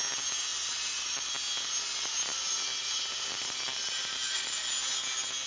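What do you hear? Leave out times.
Angle grinder's cutting disc cutting through steel bar.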